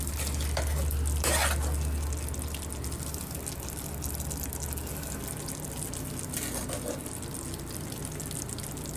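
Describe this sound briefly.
Metal spoon scooping saucy chicken stew from a pan onto a plate, with several sharp clinks of spoon against pan and plate.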